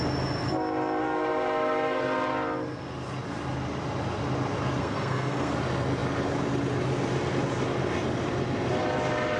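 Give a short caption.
BNSF freight train's lead diesel locomotives passing close by, their engines' low drone growing louder as they near.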